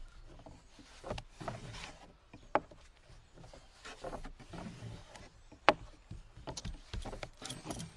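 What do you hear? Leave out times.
Hands and a fluted pastry wheel working dough on a wooden board, close up: rustling and scraping, with sharp clicks and taps, a few of them loud, as the wheel trims a folded half-moon of dough and the trimmed dough is lifted.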